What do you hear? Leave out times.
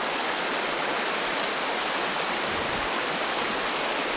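Shallow, rocky mountain headwater stream flowing over stones: a steady, even rush of water.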